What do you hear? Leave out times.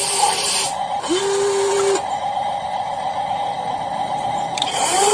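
WLtoys 16800 RC metal excavator's electric motors whining in a series of separate runs as the boom, arm and tracks move. Each run begins with a quick rise in pitch and stops abruptly.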